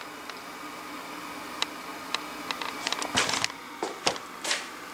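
Steady faint hum from a powered-on vacuum-tube TV set, with scattered light clicks and a few brief rustling scrapes about three to four and a half seconds in.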